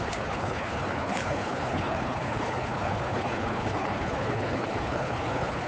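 Shallow river water rushing steadily over rocks in riffles and small rapids.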